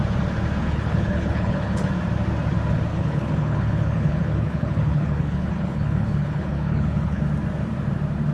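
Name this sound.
engine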